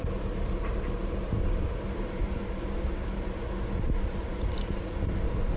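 A steady mechanical hum, fan-like, with a few light knocks standing out of it. The sound cuts out for a moment near the end and comes back quieter.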